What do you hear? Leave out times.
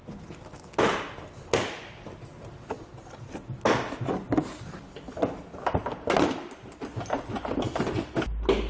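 A plastic rear bumper cover being pulled off a car by hand, its retaining clips snapping loose one after another: irregular sharp pops and knocks, with plastic creaking and rubbing between them.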